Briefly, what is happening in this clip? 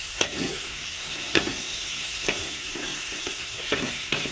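Diced carrots sizzling as they fry in spice paste in a large metal wok, a steady hiss.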